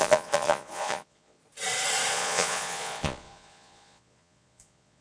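Wooden peel scraping and clattering as bread rolls are slid onto a hot baking sheet. Then about a second and a half of steady hiss as water from a Schwadomat syringe steam injector is shot into the hot oven to steam the bake. A low thud of the oven door shutting cuts it off, leaving a faint steady hum.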